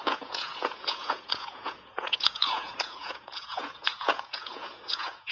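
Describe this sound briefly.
A mouthful of refrozen ice being chewed, crunching and crackling rapidly as it breaks up between the teeth.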